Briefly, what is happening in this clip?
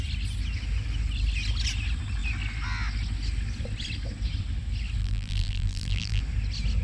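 Birds calling and chirping throughout, with several clear whistled calls that fall in pitch, over a steady low rumble.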